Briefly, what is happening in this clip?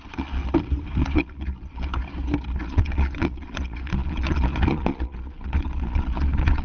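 Mountain bike riding fast over bumpy grass, heard through a handlebar-mounted action camera: a heavy rumble of wind and vibration on the microphone, with scattered knocks and rattles from the bike.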